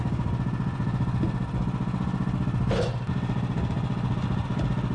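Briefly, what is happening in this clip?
Woodland Mills HM130MAX band sawmill's engine running steadily.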